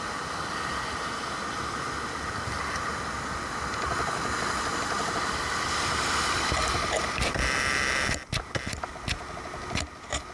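Steady wash of breaking ocean surf. In the second half, a run of sharp clicks and knocks, with the background dropping away between them.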